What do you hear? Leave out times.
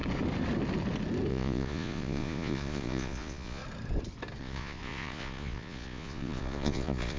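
Mountain bike ridden over sandy singletrack, heard from an action camera on the bike or rider: the tyres run through sand and dirt while the bike rattles and knocks over bumps, with wind on the microphone.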